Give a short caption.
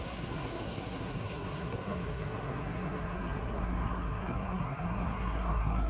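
Boeing 737 jet engines at taxi power: a steady jet rumble.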